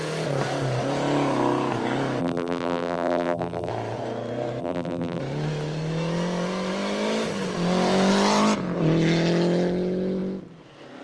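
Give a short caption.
Lancia Delta HF Integrale rally cars' turbocharged four-cylinder engines, revving hard, the pitch climbing and dropping again and again through gear changes, over several cut-together passes.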